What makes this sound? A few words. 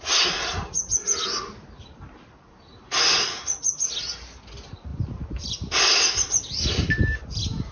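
bird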